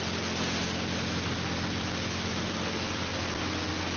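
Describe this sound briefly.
PDQ Laserwash 4000 touchless car wash on its high-pressure pass: water jets spraying steadily onto a car, with a steady low machine hum underneath.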